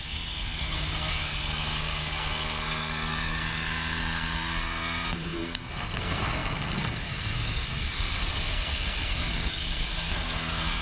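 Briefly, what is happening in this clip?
Hyosung race motorcycle's engine under hard acceleration on track, its note climbing again and again as it runs up through the revs, with sudden drops as the rider changes gear or shuts the throttle.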